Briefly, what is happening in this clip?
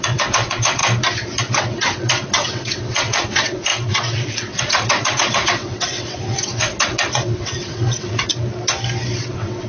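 Metal spatula and fork clattering against a steel teppanyaki griddle as egg is chopped and mixed into fried rice. The strikes come in several quick runs of rapid clicks over a steady low hum.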